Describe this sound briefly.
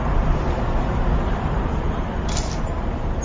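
City traffic ambience.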